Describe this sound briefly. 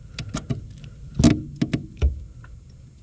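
Hands fitting a new brake light switch at the brake pedal arm under a car's dashboard: irregular clicks and knocks of plastic and metal with light rustling.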